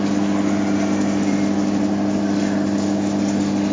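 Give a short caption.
Steady low electrical hum of reef aquarium pumps running, with a faint fizzing crackle of water.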